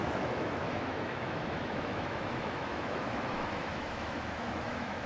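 Steady urban background rumble of passing traffic and trains, loudest at the start and easing off a little after about a second.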